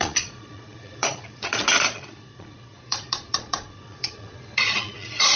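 Metal pressure cooker lid being fitted and closed onto the pot: scattered metal clinks and knocks against the rim, with a louder scraping rattle near the end.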